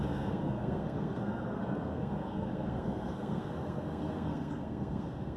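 Steady low rumble of a car's engine and tyres on the road, heard from inside the cabin while driving slowly, easing a little near the end.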